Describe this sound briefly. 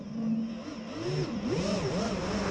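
FPV quadcopter's motors and propellers whining, the pitch gliding up and down with the throttle.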